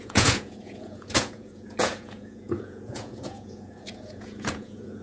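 Aluminium foil crinkling in short, sharp, irregular snaps as spring onion stalks are laid onto a foil-lined tray of fish, the loudest snap about half a second in.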